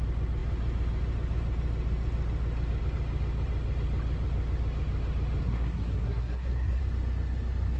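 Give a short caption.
Inboard diesel engine of a river hire cruiser running steadily at low speed as the boat manoeuvres, a deep, even hum heard from inside the wheelhouse.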